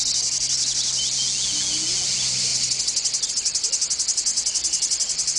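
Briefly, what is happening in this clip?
A loud, steady insect chorus with a fast, even pulse, with a few bird chirps over it. A faint low drone comes and goes underneath.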